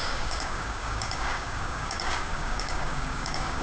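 Computer mouse buttons clicking, a string of separate clicks about half a second apart, as PCB traces are routed by hand. A low steady hum runs underneath.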